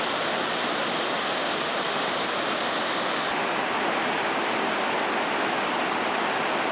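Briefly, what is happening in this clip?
Steady roar of rushing water from a waterfall and river rapids.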